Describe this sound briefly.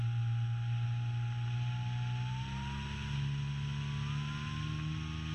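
Electric motor and propeller of an Apprentice S radio-controlled model plane, heard from its onboard camera.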